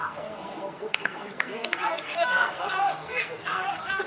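Several voices shouting and calling out, overlapping and strongest in the second half, with a few sharp knocks between one and two seconds in.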